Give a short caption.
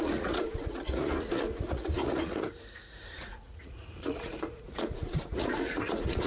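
1985 Honda ATC 200S single-cylinder engine running unevenly after a cold start.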